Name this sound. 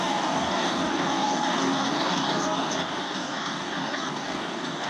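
tractor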